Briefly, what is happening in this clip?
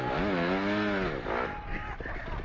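Honda dirt bike engine revving up and down repeatedly as it is ridden over the track, the pitch climbing under throttle and dropping back.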